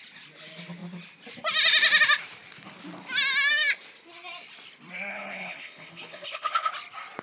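Goats bleating: two loud, high, quavering bleats about one and a half and three seconds in, then lower, softer bleats. The sound cuts off abruptly near the end.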